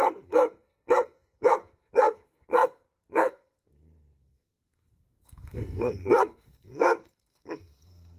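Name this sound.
dog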